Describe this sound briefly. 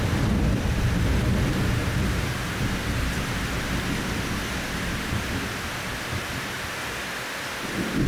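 Thunderstorm: heavy rain falling steadily with thunder rumbling.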